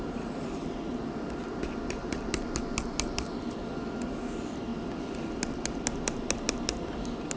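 Stylus tapping and scratching on a drawing tablet while short hatch marks are drawn. It comes as two runs of quick clicks, several a second, about one and a half seconds in and again about five and a half seconds in, over a steady low room hiss.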